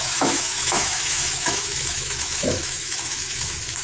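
Cooked rice being stirred with a metal spoon in a kadai of hot ghee: a steady sizzle, with about four scrapes and knocks of the spoon against the pan.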